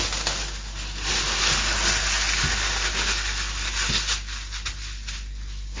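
Plastic cling film crinkling as it is stretched and pressed around a ball of dough, thinning to scattered crackles about four seconds in.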